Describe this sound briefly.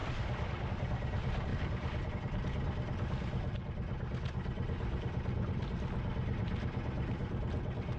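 Fishing boat's engine running steadily, a constant low drone.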